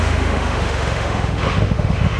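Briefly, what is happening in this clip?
Toyota GR Yaris rally car's turbocharged three-cylinder engine revving hard under acceleration.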